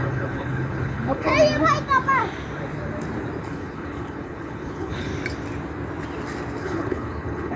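A child's high voice calls out briefly about one and a half seconds in, then only low steady outdoor background noise.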